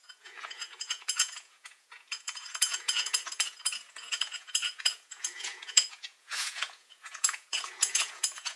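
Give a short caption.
Hand work on a rusty steel wrench: metal clinking and scraping in repeated strokes, with many sharp clicks.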